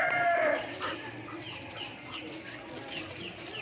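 A rooster's crow trails off within the first second. Then comes a quick run of short, high, falling chirps from a small bird, about four a second.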